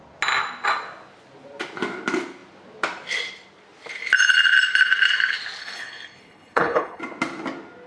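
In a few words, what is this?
cashews pouring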